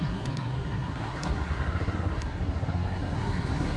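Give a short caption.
Motorbike engine running steadily while riding, with wind and passing-traffic noise.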